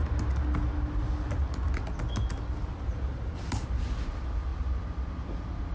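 Typing on a computer keyboard: a run of quick key clicks as a web address is typed, then one louder click a little after three and a half seconds in.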